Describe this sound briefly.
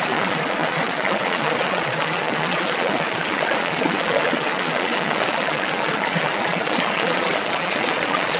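Shallow rocky stream running over stones and small cascades: a steady rush of water.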